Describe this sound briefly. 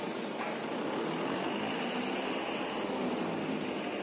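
Crane truck's engine running steadily, driving its hydraulic crane, with a few short sharp knocks.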